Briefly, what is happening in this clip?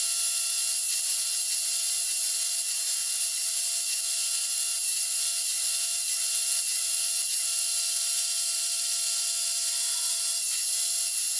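Benchtop table saw running with a steady high motor whine while plywood is fed through the blade.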